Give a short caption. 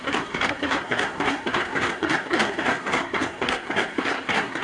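A summer toboggan sled running down a stainless-steel trough, its wheels clattering rapidly over the track's joints with a steady rumble.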